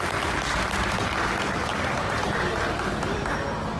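Audience applauding, the clapping thinning out and fading over a few seconds.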